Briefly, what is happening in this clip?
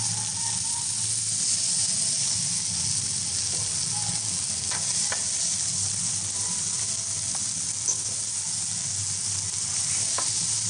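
Whole shrimp sizzling steadily on a hot grill plate, a constant high hiss, with a few light clicks of metal tongs against the grill as they are moved.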